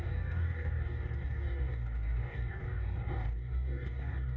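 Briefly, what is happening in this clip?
CF Moto ZForce 800EX side-by-side's V-twin engine running steadily under way on a dirt track, heard from inside the open cab.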